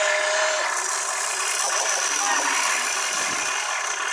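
RC excavator's small electric motors and gearboxes whining as it slews and raises its loaded boom. The whine steps in pitch as movements start and stop, over a steady high hiss.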